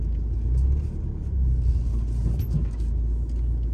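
Low, steady rumble of a 4x4 vehicle driving slowly over a rough bush track, heard from inside the vehicle, swelling and easing as it crawls along. A few light clicks come a little over halfway through.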